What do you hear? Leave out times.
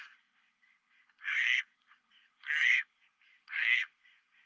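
Mallard quacking.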